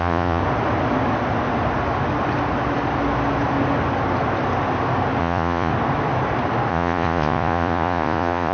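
Steady low background hum and hiss with a faint held tone, like a distant machine or traffic, and a few faint clicks of a cat chewing at a metal food bowl.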